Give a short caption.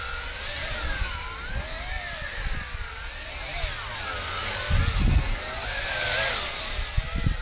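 Tarantula X6 quadcopter's motors and propellers whining, the pitch wavering up and down as it manoeuvres.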